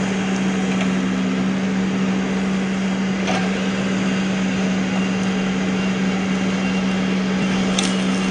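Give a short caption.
Backhoe loader's diesel engine running at a steady speed, driving a Dipperfox SC600 stump crusher.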